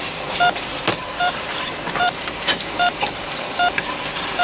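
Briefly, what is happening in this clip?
Liquid dripping and trickling with a few sharp knocks.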